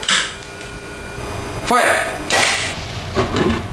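Two sharp cracks from a homemade coilgun rifle firing, its capacitor bank discharging through the coil: one a few tenths of a second in, the other about two and a half seconds in, just after a shouted "Fire!".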